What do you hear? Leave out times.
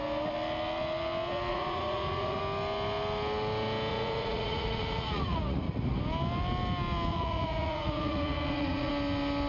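Racing superbike engine heard from an onboard camera at track speed.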